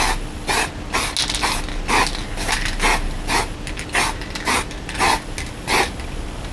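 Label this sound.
spray can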